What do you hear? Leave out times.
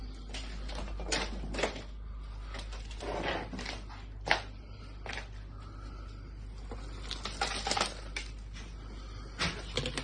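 Handling noise in a small room: scattered knocks, bumps and rustling as things are moved about.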